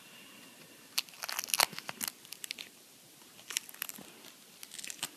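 Duct tape purse being handled close to the microphone: stiff tape crinkling and crackling in short faint spells, loudest about one and a half seconds in.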